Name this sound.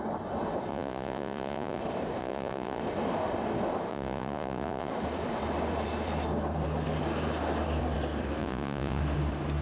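train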